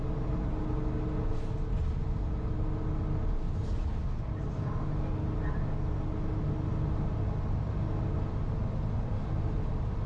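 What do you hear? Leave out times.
City transit bus heard from inside while under way: a steady engine and drivetrain hum over a low road rumble, with a few short hisses.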